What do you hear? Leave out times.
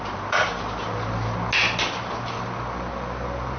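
Four short, sharp snaps in a quiet room.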